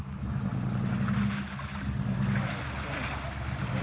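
Chevy 4x4's engine revving under load as the truck tries to drive out of a mud hole, tires churning mud and water. The revs surge about a second in and again near the end.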